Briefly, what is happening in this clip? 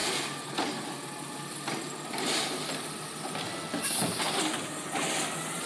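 Natural-gas side-loader garbage truck.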